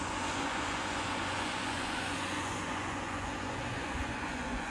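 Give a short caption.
Single-disc rotary floor scrubber running: its motor hums steadily while the spinning brush swishes through soapy foam on a wet rug. The scrubbing hiss swells and fades as the machine is swept back and forth.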